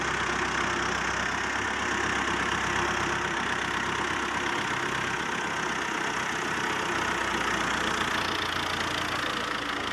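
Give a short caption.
New Holland 640 tractor's diesel engine running steadily, heard close up.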